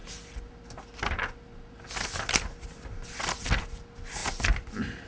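Paper rustling as book pages are turned and handled, in several short bursts, over a faint steady electrical hum.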